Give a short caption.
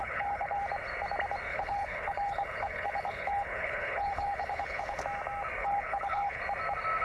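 Morse code (CW) received through an HF transceiver's speaker: a steady pitched tone keyed on and off in dots and dashes over a constant hiss of band noise.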